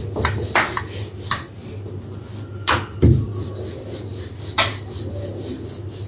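Wooden rolling pin rolling out dough on a marble rolling board, with a string of irregular light knocks and clicks as the pin meets the board, the loudest just over two and a half seconds in.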